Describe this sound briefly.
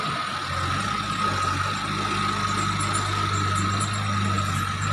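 Diesel engine of an Eicher tipper truck running steadily, its note shifting a few times as it works and pulls away.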